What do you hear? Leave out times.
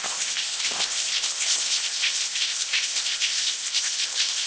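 Steady patter of rain, with water dripping off the lip of a rock overhang in many small drop hits.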